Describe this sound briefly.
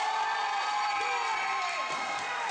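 Basketball game in a gym: many voices of players and spectators shouting and calling over each other, with the basketball bouncing on the court floor.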